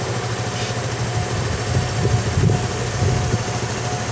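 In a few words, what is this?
road traffic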